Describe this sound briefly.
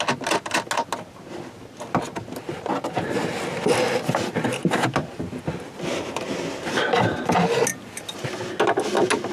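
Irregular metallic clinks, taps and small knocks of a wrench and cable lugs on the battery-terminal bolts of 6-volt golf cart batteries as the cables are fastened down.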